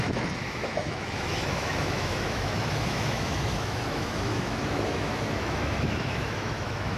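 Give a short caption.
Road traffic on the street below.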